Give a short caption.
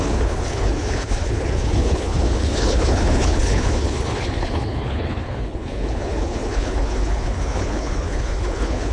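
Surf breaking and washing over jetty rocks, a steady loud rush, with wind rumbling on the camera microphone.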